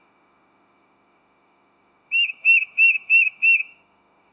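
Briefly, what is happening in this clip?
A songbird singing.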